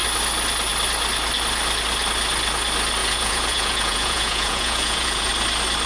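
A heavy diesel truck engine idling steadily, with a thin steady high whine over the rumble.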